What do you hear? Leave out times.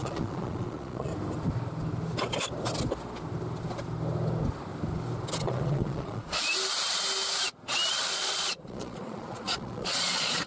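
Power tools in a series of bursts that start and stop abruptly, among them a cordless drill driving into plywood in short spurts.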